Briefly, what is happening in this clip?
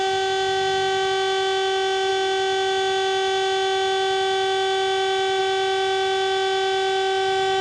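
Electric civil defence siren sounding a steady tone at full speed, the German all-clear signal.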